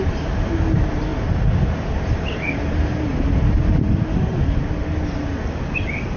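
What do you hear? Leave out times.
Wind buffeting the phone's microphone.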